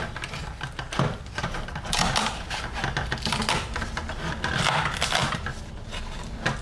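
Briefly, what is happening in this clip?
Crinkling and crackling of a stiff, aged model-truck tarp cover being peeled off a plastic cargo bed and crumpled by hand, with irregular small clicks and scrapes of handling.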